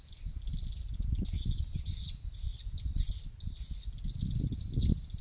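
Swiftlet calls, a high chirping twitter in short repeated bursts, played as a lure from a swiftlet house's speakers, with wind rumbling on the microphone.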